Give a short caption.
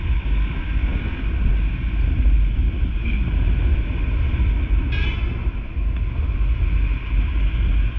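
Motorcycle riding at road speed: the engine's steady running under a heavy low rumble of wind on the microphone.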